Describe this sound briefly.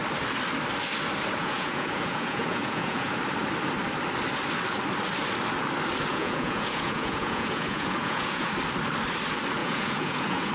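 Small rocky woodland brook running over stones and little cascades: a steady rush of flowing water.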